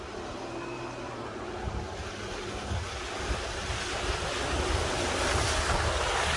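Nissan truck driving through a muddy puddle, its tyres churning and splashing mud and water, growing louder toward the end as it comes close.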